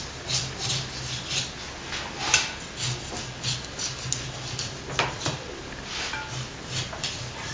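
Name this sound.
knife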